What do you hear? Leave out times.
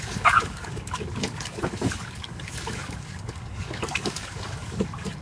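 Water trickling and splashing over the rim of an inflatable kiddie pool as a pug presses the soft wall down.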